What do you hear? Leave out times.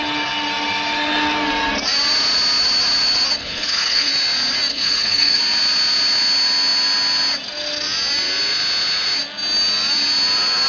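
A CNC-converted Proxxon MF70 mini mill cutting 4 mm plywood.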